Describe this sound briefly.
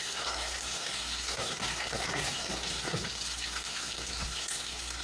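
Seasoned mangrove snapper fillets frying in hot olive oil in a nonstick skillet.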